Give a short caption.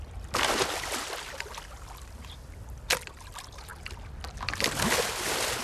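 A big tarpon thrashing in the water at the side of a boat while held on a gaff pole.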